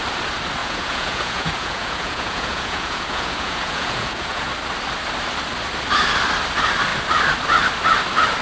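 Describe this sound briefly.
Creek water rushing over rocks, a steady hiss.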